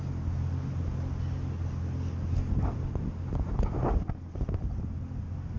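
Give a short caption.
Boat engine idling with a steady low hum, with wind buffeting the microphone.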